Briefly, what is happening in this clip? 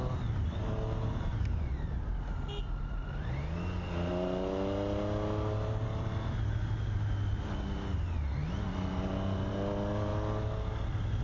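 Triumph Street Triple's inline three-cylinder engine under way, accelerating through the gears and backing off over and over: its pitch climbs in several rising pulls and falls away between them.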